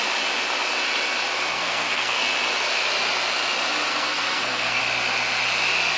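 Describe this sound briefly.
Dual-action polisher running steadily with a polishing pad worked against car paint during the final polishing step: a continuous whir with a high whine that wavers slightly as the pad is moved and pressed.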